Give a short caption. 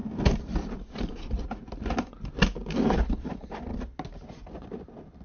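Handling noise from fitting the panels of a pop-up docking-bay diorama together: irregular light taps, scrapes and rustles as the pieces are lined up and pressed into place.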